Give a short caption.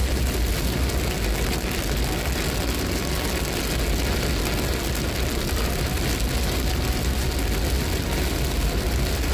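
Steady driving noise of a car on a rain-soaked motorway, heard from inside the cabin: tyres hissing on the wet road and rain on the car, over a deep, even road rumble.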